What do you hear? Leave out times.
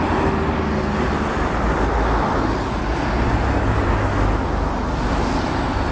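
Road traffic on a wet street: car engines and tyre noise, with engine pitch rising and falling at times.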